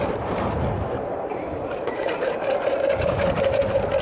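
A small motorised machine whirring with a rapid, even pulse. It eases off about a second in and picks up again near three seconds.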